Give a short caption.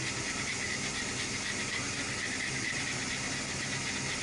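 Hard pecorino cheese being grated by hand over a dish: a faint, rhythmic rasping of grater strokes with small ticks.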